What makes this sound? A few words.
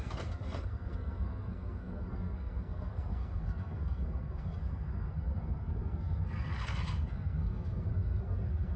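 train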